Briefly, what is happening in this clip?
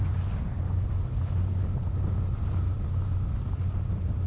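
Fountain 47 powerboat's triple 1350 hp engines running steadily, a low even drone, with wind buffeting the microphone and water noise from the hull.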